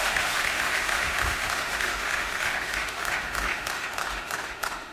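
Audience applauding, a dense sound of many hands clapping that thins out near the end into a few last separate claps.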